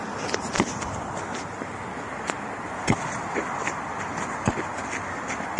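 A series of sharp knocks or thuds, four loud ones spaced irregularly one to two seconds apart with a few fainter ones between, over a quiet outdoor background.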